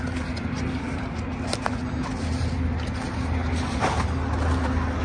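A steady low mechanical hum, engine-like, over a haze of outdoor noise, with a few faint clicks.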